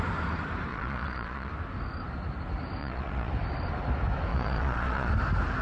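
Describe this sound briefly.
Road traffic.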